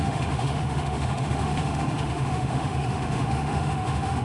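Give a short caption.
Drag-racing car engines idling steadily, an even low rumble with no revving.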